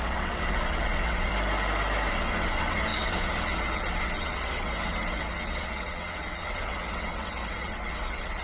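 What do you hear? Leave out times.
Homemade bench grinding machine's motor running with a steady hum.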